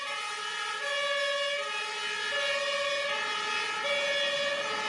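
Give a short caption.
German two-tone emergency sirens on fire engines driving on call, stepping back and forth between a high and a low note, with vehicle engines running underneath.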